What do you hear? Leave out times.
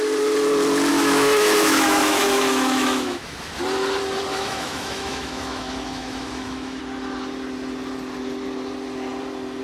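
Union Pacific Big Boy 4014 steam locomotive going past while sounding its chime whistle in long blasts with short breaks. The chord drops in pitch as the engine passes.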